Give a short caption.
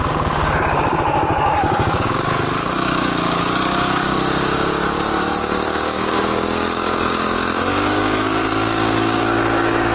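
Coleman CT200U-EX minibike's single-cylinder four-stroke engine pulling hard under throttle, now geared through a 9-tooth jackshaft and 60-tooth rear sprocket.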